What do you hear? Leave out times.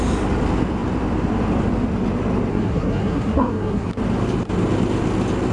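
Hanta MS-40BIT truck-mounted anti-freeze spreader running on its Hino truck, with the conveyor drum and its drive chains turning: a steady, even mechanical drone of diesel engine and spreader drive.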